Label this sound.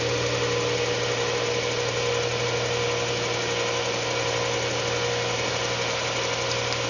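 disc sander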